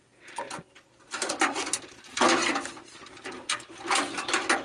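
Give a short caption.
Irregular clicking, scraping and rustling as the plastic-bodied mixing valve of a tankless water heater and its wires are handled and worked loose by hand, in short bursts.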